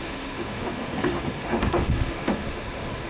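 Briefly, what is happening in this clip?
Thin protective wrapping sheet rustling and crinkling as it is handled and peeled off a plastic figure.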